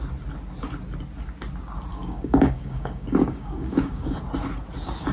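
Chewing a baked yellow sandy clay cookie coated in clay paste: irregular crunches, loudest about two and three seconds in.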